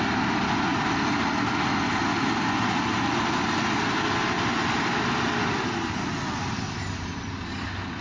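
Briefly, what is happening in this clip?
Heavy diesel earthmoving machinery running loudly.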